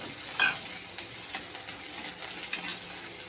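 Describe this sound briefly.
Ginger paste frying in ghee in a steel wok, sizzling steadily while a metal spatula stirs and scrapes the pan. A few sharper scrapes stand out.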